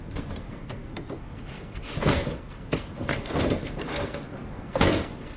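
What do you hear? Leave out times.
Hand snips cutting copper radiator tube bends off a perforated steel plate: irregular sharp metal snaps and clinks as the cutters close and copper pieces knock against the steel workbench.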